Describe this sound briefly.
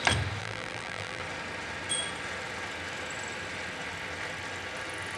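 Special-purpose double cutter and drill machine running with a steady motor hum.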